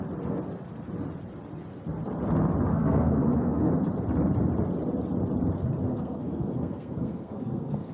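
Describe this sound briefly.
Light rain.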